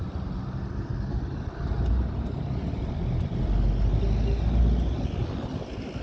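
Low engine and road rumble of a moving car heard from inside the cabin, swelling twice as the car drives on.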